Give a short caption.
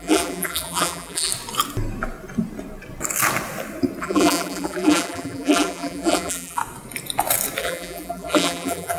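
Close-miked crunching and chewing of chocolate-coated biscuit sticks: a dense, irregular string of crisp bites and snaps with mouth sounds.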